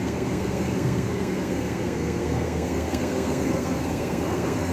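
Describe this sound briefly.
Caterpillar hydraulic excavator's diesel engine running steadily under work, with a few sharp knocks.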